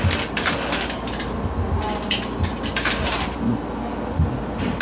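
Camera shutter clicking in a series of irregular shots, several close pairs and runs of sharp clicks.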